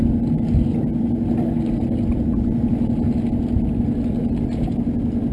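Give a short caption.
Steady low engine hum with an even noisy wash, unchanging throughout.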